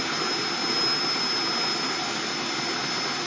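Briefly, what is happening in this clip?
Cordless drill driving a malt mill, running steadily as the mill crushes malt for brewing, with a thin high whine throughout.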